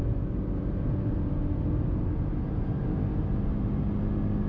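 Tata Punch's 1.2-litre naturally aspirated three-cylinder petrol engine pulling under full acceleration in third gear, heard from inside the cabin, its pitch climbing slowly along with road rumble.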